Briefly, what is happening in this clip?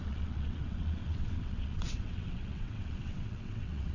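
Cabin noise inside a GAZ A64R45 minibus under way: a steady low drone of its Evotech engine and the tyres on the road, with a few sharp clicks and rattles from the body.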